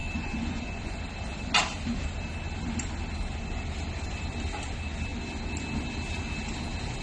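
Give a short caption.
Humsafar Express LHB passenger coaches rolling slowly past on the adjacent track, a steady rumble of wheels on rails.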